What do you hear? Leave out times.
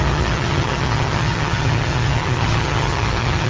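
Steady low rumble of city street traffic, with faint short high ticks scattered through it.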